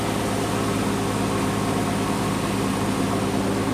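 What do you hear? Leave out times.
A fishing boat's engine running steadily, a low even hum under a constant hiss.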